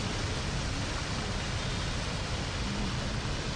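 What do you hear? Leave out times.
Steady rushing noise with a low rumble: outdoor city ambience of traffic and water around the pond, with no single clear event.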